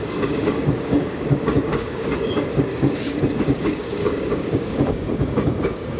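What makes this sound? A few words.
train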